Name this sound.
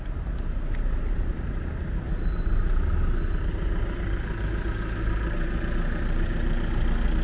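vehicle engine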